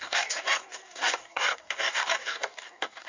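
Quick rasping strokes, about three or four a second, of something scraping the inside of a wooden bait hive box. The old comb and debris are being scraped out to clean the box before it is baited again for bees.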